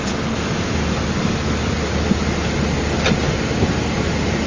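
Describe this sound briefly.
Steady airliner cabin noise inside a Boeing 777-200 on the ground: a constant hiss over a low engine hum and rumble, with a few faint clicks.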